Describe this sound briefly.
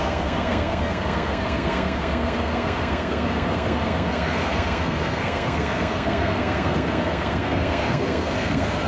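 Freight train of loaded steel coil wagons behind a DB Cargo Class 66 diesel rolling past, a steady rumble of wheels on rail.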